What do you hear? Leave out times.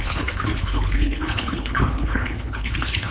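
A dog eating rice from a bowl: wet chewing, lapping and clicking of its mouth in the food.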